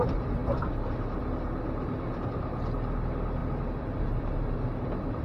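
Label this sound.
truck engine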